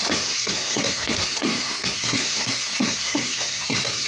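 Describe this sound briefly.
Wire whisk beating cake batter in a plastic bowl.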